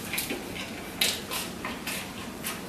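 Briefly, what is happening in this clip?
A person chewing pastry, with a scattering of short, faint mouth clicks and smacks.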